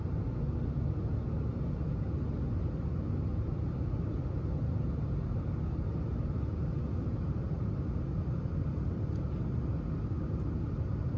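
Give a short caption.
Steady cabin noise of an Airbus A320-216 in flight, heard from a window seat by the wing: a low, even rumble of airflow and its CFM56-5B engines, with a faint steady hum.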